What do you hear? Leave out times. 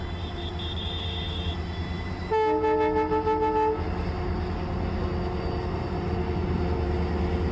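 WDP4D diesel locomotive hauling a passenger train, its two-stroke EMD V16 engine running with a deep rumble that grows steadily louder as it draws near.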